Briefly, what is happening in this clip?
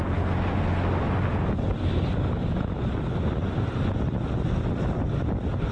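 Motorcycle engine running at a steady cruising speed, with wind noise on the handlebar-mounted microphone.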